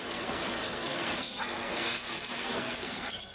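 Tire chains faintly clinking and jangling as they are draped and worked over a truck tire by hand, cutting off about three and a half seconds in.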